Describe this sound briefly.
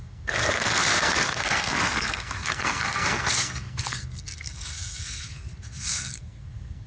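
Close rustling and crinkling of hands handling dry leaves, soil and plastic.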